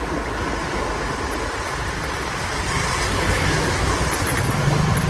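Steady road and wind noise from riding a motorbike along a city street with traffic, growing a little louder past the middle, with a low engine hum near the end.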